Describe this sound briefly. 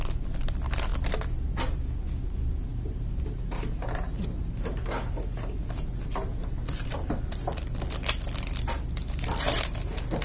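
Foil trading-card booster pack wrappers crinkling and being torn open, with cards being pulled out and handled.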